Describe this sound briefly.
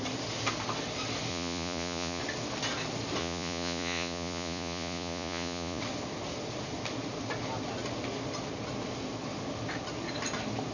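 Rice sizzling on a hot teppanyaki griddle while a metal spatula scrapes and taps the steel plate, with sharp clicks scattered throughout over a steady frying hiss.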